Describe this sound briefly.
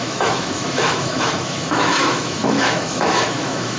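Chef's knife cutting cooked octopus into small pieces on a plastic cutting board.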